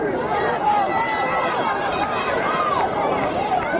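Many voices shouting and yelling over one another, spectators cheering on a youth football play as it is run.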